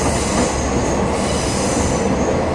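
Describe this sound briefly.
Running noise heard at the gangway between two cars of a moving diesel railcar: continuous wheel-on-rail noise with scattered sharp knocks and a thin, high wheel squeal that comes and goes.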